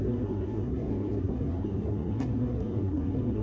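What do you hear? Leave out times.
Airliner cabin noise in flight: a steady rumble and rush of engines and airflow heard from a window seat.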